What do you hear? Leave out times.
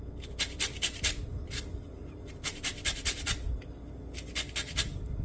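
Orange peel scraped against a small handheld metal grater, grating off the outer zest. Quick scraping strokes come in groups of several, with short pauses between groups.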